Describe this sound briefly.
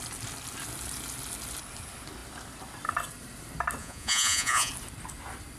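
Metal spoon clinking and scraping in a stainless steel pot of whole carrots.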